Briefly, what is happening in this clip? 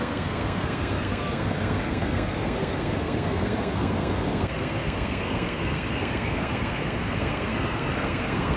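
Steady rushing of a waterfall and the water tumbling through its rocky creek.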